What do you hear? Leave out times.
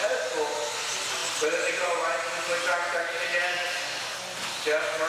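Electric 17.5 brushless-motor 2WD RC buggies racing on a dirt track: a high motor and drivetrain whine that rises and falls as the cars accelerate and brake, over a steady hiss of tyres on dirt.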